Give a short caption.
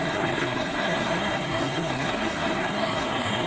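Military helicopter's turbine engine and rotor heard from inside the cabin with the side door open.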